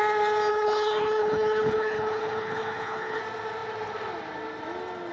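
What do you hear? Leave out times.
Racing hydroplane engine running at high revs: one loud, sustained engine note.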